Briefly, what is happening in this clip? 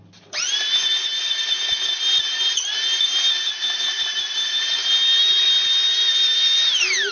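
A circular saw runs briefly, cutting a pine strip, and winds down.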